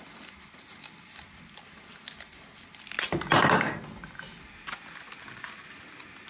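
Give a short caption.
Hands tearing and handling food: scattered light clicks and short rustles.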